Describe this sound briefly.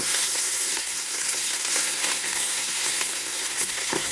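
Buckwheat and chive pancake batter sizzling in hot oil in a nonstick frying pan.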